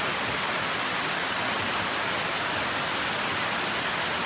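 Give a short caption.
Shallow rocky river rushing over stones and through small rapids: a steady, even rush of water.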